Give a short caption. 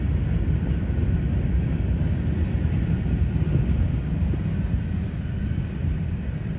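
Freight train of covered hopper cars rolling past, a steady rumble of wheels on rail.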